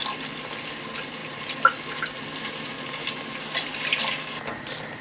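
Watery tomato liquid poured from a plastic jug into a pot of tomato sauce, a steady faint splashing, with a light knock about one and a half seconds in.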